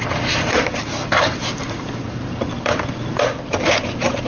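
Plastic access cover being fitted back onto the underside of a Dell Inspiron 9100 laptop: a few short, sharp plastic clicks and taps, irregularly spaced, as it is handled and pressed into place.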